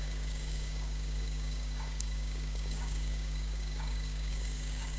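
Steady low electrical hum, with a few faint, soft ticks scattered through it.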